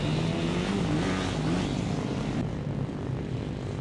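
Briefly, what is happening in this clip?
Enduro dirt bike engines revving on and off the throttle as the bikes pass close by. Their pitch keeps rising and falling, with more than one engine heard at once.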